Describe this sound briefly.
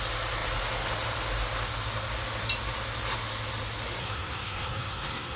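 Frozen spinach and chicken pieces sizzling steadily in a hot pot while being stirred.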